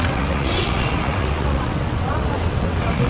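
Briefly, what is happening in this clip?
Indistinct voices of people around, over a steady low rumble.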